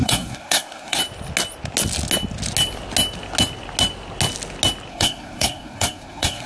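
Tent peg being hammered into hard ground: a steady run of about sixteen sharp strikes, roughly two and a half a second, each followed by a brief ring.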